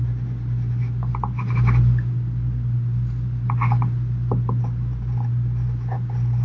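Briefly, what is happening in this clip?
Pencil scratching on paper in short, irregular strokes as a dark pencil shades in a dense area of tone, over a steady low hum.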